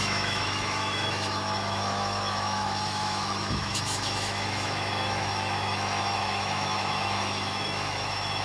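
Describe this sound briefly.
Hoover Dynamic front-loading washing machine running with its drum turning a wet load: a steady motor hum and a high, slightly wavering whine.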